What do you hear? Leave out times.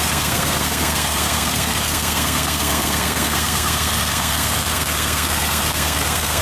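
Slingsby Firefly light aerobatic plane's piston engine idling steadily on the ground, its propeller turning, a constant low drone.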